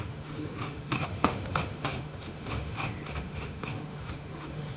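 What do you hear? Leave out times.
Metal spoon scraping the soft flesh out of a young coconut shell.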